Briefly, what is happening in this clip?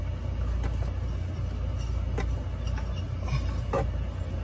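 Scattered sharp metallic clicks and clinks of hand tools working a bracket screw loose on a truck engine.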